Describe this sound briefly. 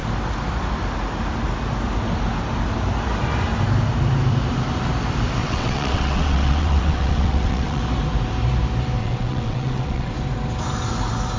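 Elevated subway station ambience: a steady low rumble of trains and traffic on the tracks and street around the platform.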